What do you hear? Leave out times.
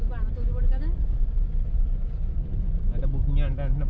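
Steady low rumble of a car driving on a dirt road, heard from inside the cabin, with people talking in short bursts over it.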